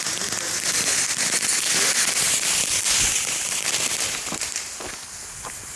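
Lit fuses of two small Nico Supreme Double Shot firework tubes hissing and sparking before the tubes fire. The hiss fades about four and a half seconds in, leaving faint crackle and a few light ticks.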